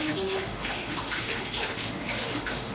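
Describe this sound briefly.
Thin fountain jet falling into a lily pond: a steady splashing patter of water drops on the surface and lily pads.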